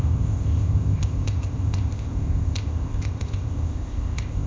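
About seven irregular sharp clicks of small plastic and metal parts being handled, the parts of a dismantled Pinion twist shifter, over a low steady rumble.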